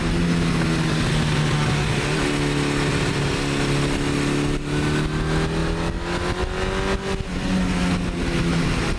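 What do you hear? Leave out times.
1982 Suzuki GS1100E's air-cooled inline-four engine running under way.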